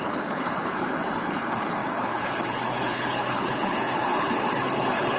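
An Alstom Citadis tram approaching, its running noise on the rails growing slowly louder, with a steady low hum coming in about two and a half seconds in.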